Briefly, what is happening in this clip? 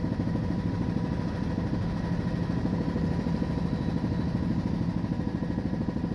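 Helicopter engine and rotor noise heard from on board: a loud, steady drone with a constant hum, unchanging as the aircraft flies over the forest.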